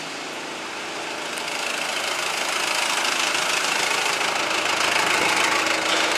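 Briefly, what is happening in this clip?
Forklift engine running steadily.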